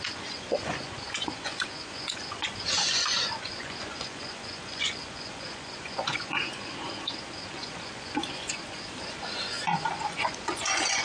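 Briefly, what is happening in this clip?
Close-miked eating sounds of a person eating curry and rice by hand: scattered wet smacks and chewing clicks.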